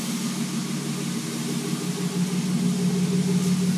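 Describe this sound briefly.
BMW M3 engine idling steadily while warming up, heard from the open engine bay by its cone air filter.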